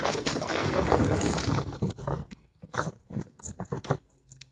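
Hollow plastic ball-pit balls clattering and rustling as a small dog pushes through them. A dense jostle for about the first two seconds, then scattered single clicks.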